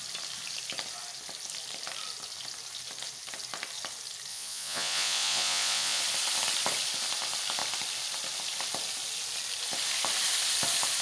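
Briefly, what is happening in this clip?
Milkfish steaks frying in hot oil in a pan: a steady sizzling hiss with scattered crackles and pops.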